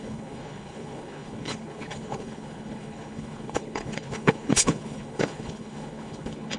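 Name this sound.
metal parts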